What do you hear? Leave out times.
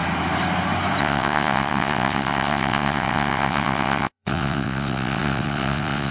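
Komatsu D53P bulldozer's diesel engine running steadily under work.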